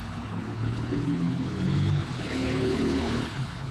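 A motor vehicle engine going by, its pitch stepping up and down and loudest about two seconds in.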